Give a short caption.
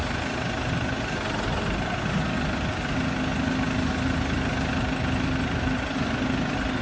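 Diesel engine of an Aimix AS-2.0 self-loading concrete mixer truck running steadily.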